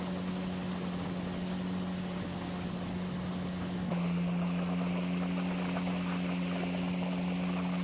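Motorboat engine running at a steady pitch, with water rushing past the hull; its note shifts slightly about four seconds in.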